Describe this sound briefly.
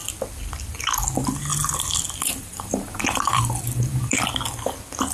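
Close-miked chewing of candy: a run of wet mouth clicks and smacks, with a few crunches.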